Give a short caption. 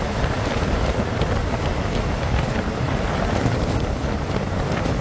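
Steady rumble of a moving passenger train heard from its coach side: wheels running on the rails and the carriages' running noise, with no breaks.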